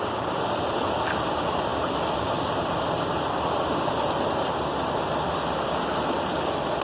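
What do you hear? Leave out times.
Creek water rushing steadily over a gap in a beaver dam, a small waterfall of stick-and-mud dam.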